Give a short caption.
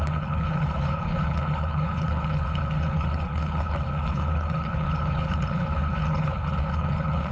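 Steady wind rush and road rumble on a handlebar-mounted action camera as a road bike rolls along at speed, mostly a deep even rumble.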